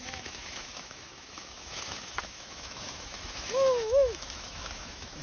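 Dry cattail stalks rustling and crackling as people push through them on foot. About three seconds in comes a short wavering call that rises and falls twice.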